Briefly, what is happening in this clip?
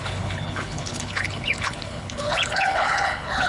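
A brood of ducklings peeping over and over while they swim and dabble in a water tub.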